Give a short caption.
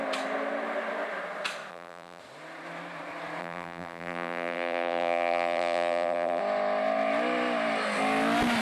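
Historic rally cars driven flat out along a gravel special stage, their engines revving up and down through the gears as they approach. Loud passes come one after another, the loudest with a sharp drop in pitch as the car goes by close.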